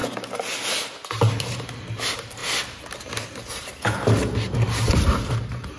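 Cardboard speaker box being handled and pulled open: flaps and sleeve rubbing and scraping, with a few dull knocks as the inner carton and foam tray slide out.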